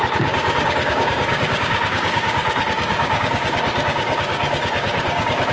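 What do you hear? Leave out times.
Water lapping and small splashes and knocks around a small boat.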